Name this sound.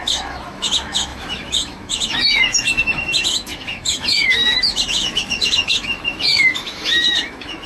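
canary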